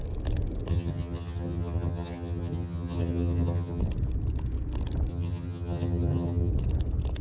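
Steady low rumble of a fishing charter boat's running engine, with small clicks as the rod, reel and hook are handled.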